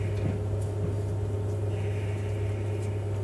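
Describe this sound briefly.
Inside the passenger car of a Kintetsu Urban Liner Plus electric express train as it comes to a stand at a platform: a steady low hum that slowly grows quieter.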